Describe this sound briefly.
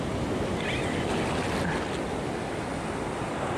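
Ocean surf breaking and washing around the wader's legs in a steady, loud rush.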